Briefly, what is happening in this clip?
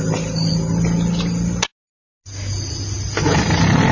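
Small outboard motor pushing a jon boat, running steadily at a distance.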